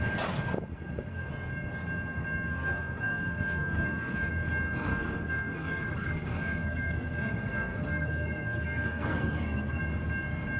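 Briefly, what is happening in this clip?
Double-stack container cars of a long freight train rolling past a level crossing, with a steady rumble and the clickety-clack of wheels over the rail joints. Over it runs a steady high ringing from the crossing bell.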